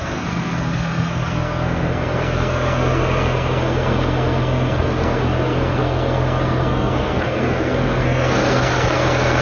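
The 5.0-litre V10 of a 2006 BMW M5 idling with a steady low hum, a little louder and brighter near the end as the open engine bay comes close.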